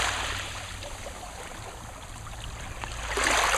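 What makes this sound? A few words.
waves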